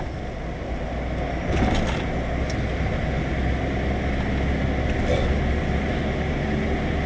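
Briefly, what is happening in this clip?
Heavy truck's engine and road noise heard from inside the cab while driving: a steady low drone whose pitch and level step up and down several times, with a couple of brief clicks late on.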